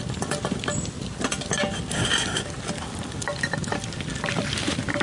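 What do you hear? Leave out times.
Stainless steel billy can, its lid and wire handle being fitted and latched: a string of sharp metallic clinks and taps with a brief ring.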